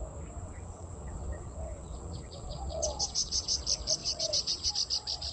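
An insect chirps in a fast, even pulse of about seven high chirps a second. The chirping starts about one and a half seconds in and gets louder a second later, over a steady high insect whine. Faint, short, low bird calls come and go underneath.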